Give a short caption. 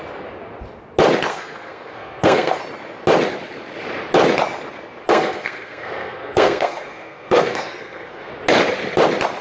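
Gunfire at a shooting range: a steady stream of shots from several shooters at irregular spacing, each with a short ringing tail.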